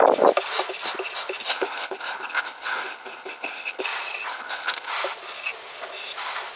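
Dry-wipe marker writing on a small whiteboard: faint, scratchy strokes with light squeaks. There is a louder short bump right at the start.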